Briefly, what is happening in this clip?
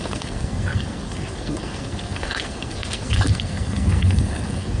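Muddy water splashing and trickling as a person wades and works his hands through a shallow muddy ditch.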